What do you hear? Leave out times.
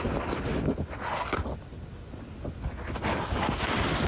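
Several short, faint scratchy rustles of embroidery thread being drawn through quilted fabric and fingers handling the cloth.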